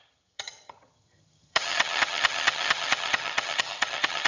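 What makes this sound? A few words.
hammer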